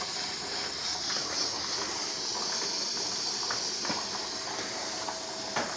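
A steady high hiss, with scattered light clicks and a faint steady tone in the second half.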